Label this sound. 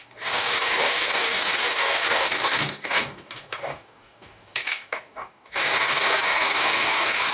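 power ratchet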